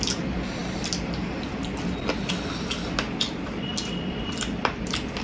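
Eating sounds: chewing, and hands squeezing and scooping sauce-coated fried rice, with many small clicks scattered throughout.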